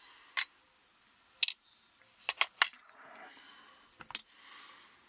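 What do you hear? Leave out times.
Small metal padlock parts from an American Lock Series 20 (brass core, pins, screw, retaining plate) clinking and tapping as the lock is taken apart by hand and the pieces are set down on a wooden tray. Scattered light clicks, with a few louder clinks now and then.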